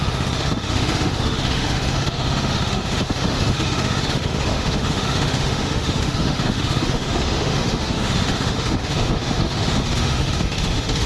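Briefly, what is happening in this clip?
Outrigger fishing boat's engine running steadily at an even speed.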